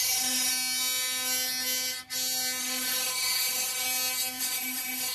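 Philips Sonicare DiamondClean electric toothbrush's sonic drive running bare out of its case with a steady buzz, cutting out for a moment a little over one and a half seconds in and then running on. It still makes some noise, which the repairer puts down to the magnet sitting too close to the electromagnet.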